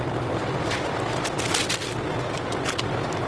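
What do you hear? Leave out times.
Steady running noise of a waste-oil burner heater with a low hum, broken a handful of times by short metal clinks of a wrench on the Peerless 700 transaxle's case as its bolts are undone.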